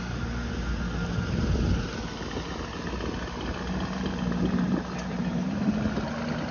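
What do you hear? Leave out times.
Road traffic.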